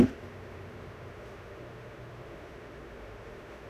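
One short thump just after the start as a metal skateboard truck is set against a penny board deck to test the fit. After that there is only low, steady room hiss.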